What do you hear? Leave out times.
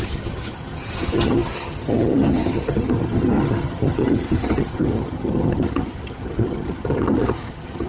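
Rustling of towels and cloth and shuffling on a padded treatment table as a client's leg is bent and stretched during a massage.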